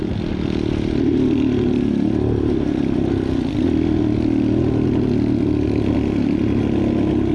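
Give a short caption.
Viar 150SF R pitbike's engine heard from on board, running under constantly changing throttle over a rough dirt trail, with rattling from the bike over the bumps.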